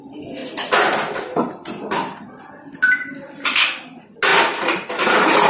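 Plastic toys being handled: light clicks and knocks of small plastic pieces, then a louder stretch of scraping and rustling about four seconds in.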